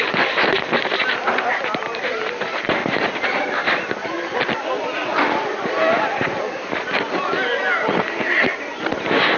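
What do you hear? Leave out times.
Indistinct voices with irregular crackling and clicking noise over them.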